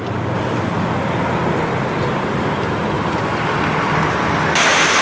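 A steady low rumble fades in. Just before the end it switches suddenly to louder, hissing car-factory machinery noise.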